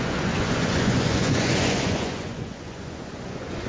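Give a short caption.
Small sea waves breaking and washing up a sandy beach.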